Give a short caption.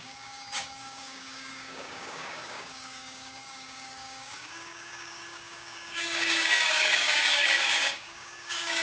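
A Dremel rotary tool with a cut-off wheel grinds off the protruding tips of screws.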